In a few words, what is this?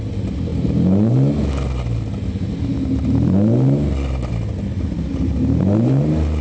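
car engine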